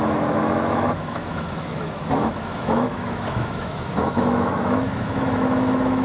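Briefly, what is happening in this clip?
Diesel engine of a heavy all-wheel-drive trial truck running hard at high revs under heavy load as the truck climbs a steep dirt slope. The engine note dips and picks up again several times as the revs fall and recover.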